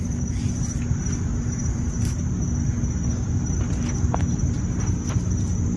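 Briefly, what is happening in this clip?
Night insects chirring, a steady high-pitched trill that does not change, over a continuous low rumble.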